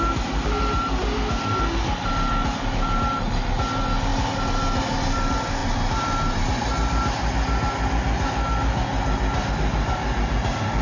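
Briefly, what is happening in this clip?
Volvo motor grader's diesel engine running under load.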